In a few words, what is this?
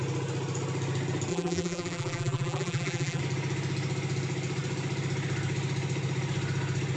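minibike engine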